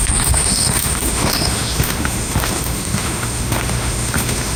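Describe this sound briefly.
Footsteps of a person and a dog walking on a paved path, faint, with scattered light clicks and a thin, steady high-pitched tone underneath.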